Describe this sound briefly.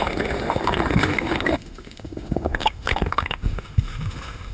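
Underwater sound heard through a camera's waterproof housing.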